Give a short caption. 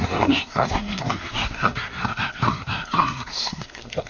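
A pug breathing hard and panting, close to the camera strapped to its harness as it hurries along, mixed with irregular scuffs and knocks from its steps.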